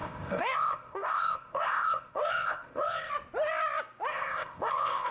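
A man screaming in a high falsetto, about nine short shrieks in a row, each rising and falling, under a second apart, after a brief rustle at the start.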